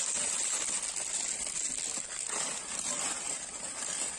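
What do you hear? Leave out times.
Plastic Maggi instant-noodle packets crinkling as they are handled, torn open and emptied into a pan.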